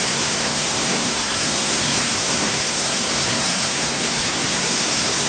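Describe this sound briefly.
Steady, unbroken rushing of a waterfall pouring over rocks.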